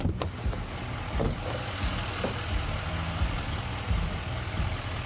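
Chevrolet Silverado 2500HD pickup truck's engine running low and steady as the truck crawls along a sandy dirt trail, with a steady hiss that grows in about one and a half seconds in and a few sharp clicks near the start.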